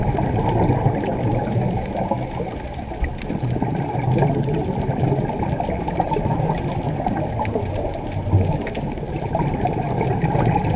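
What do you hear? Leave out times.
Scuba regulator exhaust bubbles gurgling underwater, heard through a camera's waterproof housing, which leaves the sound dull and muffled.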